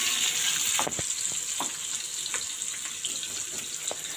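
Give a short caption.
Sliced onions sizzling in hot oil in a frying pan: a steady hiss, with a few sharp knocks and scrapes as a wooden spatula stirs them against the pan.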